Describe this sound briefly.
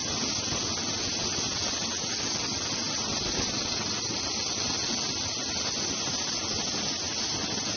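Steady hiss of an automatic pipeline welding arc running continuously around a pipe joint.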